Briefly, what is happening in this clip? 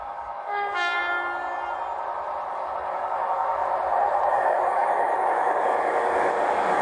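EWS class 92 electric locomotive approaching at speed and growing steadily louder.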